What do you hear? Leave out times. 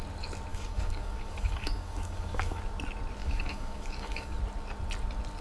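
Close-miked chewing and biting of grilled chicken eaten by hand, with scattered wet clicks and smacks, over a faint steady hum.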